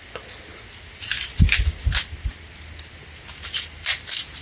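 Hard plastic toy parts of a Transformers X-Wing robot clicking and knocking as they are handled: a cluster of clicks with a low knock about one and a half seconds in, then two sharp clicks near the end.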